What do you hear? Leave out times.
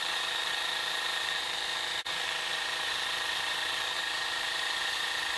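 Conair Total Body Epilator's small electric motor running steadily with a high whine as its spinning tweezer head is worked over the skin of the upper lip.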